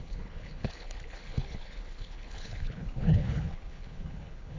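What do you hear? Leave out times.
Sea water sloshing and lapping around a camera at the surface, with a few dull low surges.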